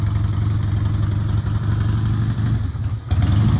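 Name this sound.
motorcycle engine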